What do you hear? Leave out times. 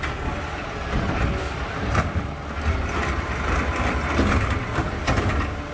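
McNeilus automated side-loader garbage truck's diesel engine running as it pulls along the curb between carts, with short air-brake hisses and knocks from the hydraulic arm and plastic carts.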